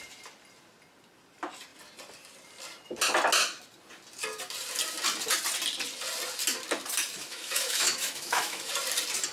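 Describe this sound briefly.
Restringing a tennis racquet on a stringing machine: irregular metallic clinking, rattling and scraping as the strings and machine clamps are handled.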